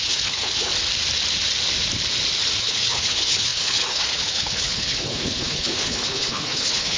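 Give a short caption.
Muddy flash-flood runoff rushing steadily over a gravel driveway and grass, a continuous hiss with a low rumble under it: storm runoff from about 45 minutes of hard rain.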